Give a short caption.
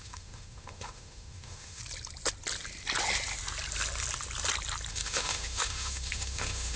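Wet mud squelching and water splashing and trickling as hands dig through a shallow muddy ditch and scoop water out with a plastic container.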